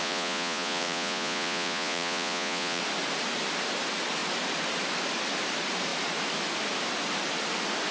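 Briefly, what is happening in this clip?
Steady white noise: an even, unchanging hiss with little bass and no rhythm or events.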